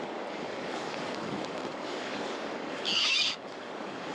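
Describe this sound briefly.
Steady rush of a fast-flowing salmon river.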